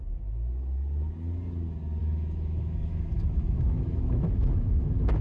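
Hyundai i20 hatchback's engine revving hard under load as it takes a run at a steep, slippery climb where it keeps getting stuck. Its pitch climbs for about a second, then holds in a loud, rough drone, with a sharp knock about five seconds in.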